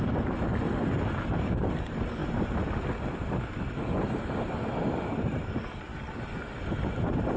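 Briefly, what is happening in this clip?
Wind rushing over the microphone of a bike-mounted action camera while an Ibis Mojo HD3 mountain bike rolls along a dirt singletrack. The tyres rumble on the dirt, with scattered knocks and rattles from the bike over bumps, swelling and easing with speed.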